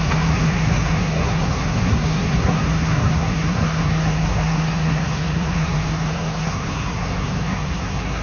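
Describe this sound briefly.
A motor running steadily at one constant pitch, a low hum that fades a little over time, with a few faint knocks.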